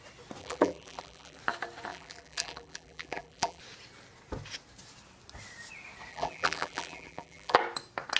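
Steel pincers and a bolt clinking and scraping against a drop-in anchor and the concrete as the anchor is levered out of its hole: a string of sharp metallic clicks and knocks, the loudest about half a second in and near the end.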